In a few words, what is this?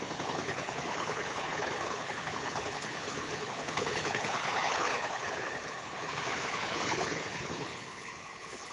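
train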